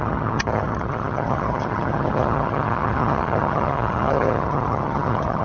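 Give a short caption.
Steady hum of road traffic crossing the causeway bridge.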